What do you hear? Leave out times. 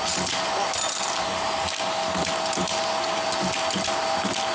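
Hart vacuum running with a steady motor whine while its nozzle sucks up plastic caps, coins and confetti from carpet. The debris clatters and crunches up the tube in many sharp clicks and rattles, with thicker bursts of them now and then.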